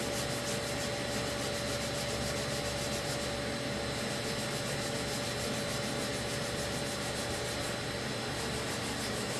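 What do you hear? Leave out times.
Sanding block rubbing back and forth over cured body filler, a continuous scratchy rasp of abrasive on filler. Underneath runs a steady hum with a constant high whine.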